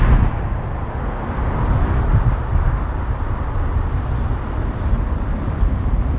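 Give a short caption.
Road traffic heard from a moving car's roof, under a heavy low wind rumble on the microphone.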